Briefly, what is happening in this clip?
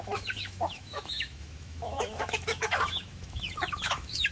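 Chickens clucking as they forage, with many short clucks throughout and several louder calls.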